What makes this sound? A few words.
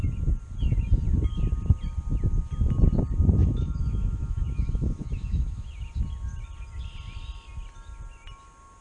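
wind chime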